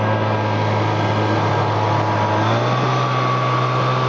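Snowmobile engine running steadily, its pitch stepping up a little past halfway through.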